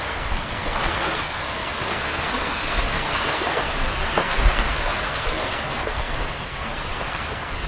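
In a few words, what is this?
waves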